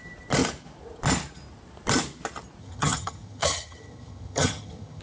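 A small metal hand spade striking an iPhone again and again: about eight sharp, hard smacks, roughly one every 0.7 s, bending the phone's body.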